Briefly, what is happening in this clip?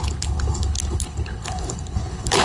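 Plastic candy wrapper crinkling and crackling as a caramel wafer candy is opened and handled, with crunching as it is eaten.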